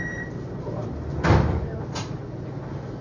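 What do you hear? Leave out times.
Sliding passenger doors of a Class 230 D-Train (a converted ex-London Underground D78 stock unit) closing at a station stop.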